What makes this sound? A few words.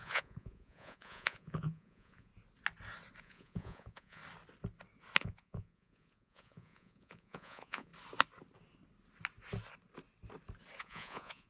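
scraping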